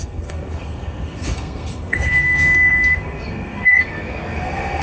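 2023 Acura MDX power tailgate on walk-away close: its warning beeper sounds one long high beep about two seconds in and a short sharp beep just before four seconds. Then the liftgate motor starts a low whir, rising slightly and then steady, as the tailgate begins to close.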